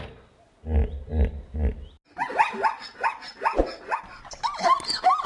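Hippopotamus grunting in a few deep, pulsed honks. About two and a half seconds in, a zebra takes over with a fast run of high, yelping barks, two or three a second.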